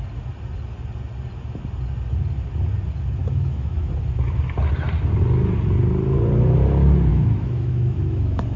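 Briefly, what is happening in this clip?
Low vehicle engine rumble that swells.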